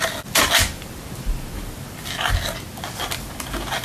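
Marshmallow Peeps being pulled apart and lifted out of their tray: a few short rustles and tearing scrapes, the loudest about half a second in, and a click near the end.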